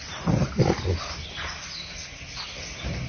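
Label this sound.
dog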